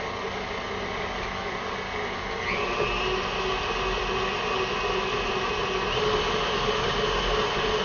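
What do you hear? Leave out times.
Electric tilt-head stand mixer running steadily, its flat beater creaming softened butter and sugar in a metal bowl.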